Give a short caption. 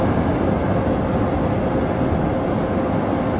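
Automatic car wash air-dryer blowers running.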